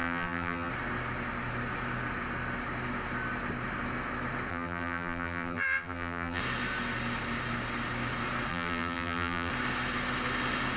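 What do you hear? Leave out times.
Heavy diesel engines of a large mining excavator and a CAT 777D haul truck running steadily under load, a continuous deep hum with a steady drone.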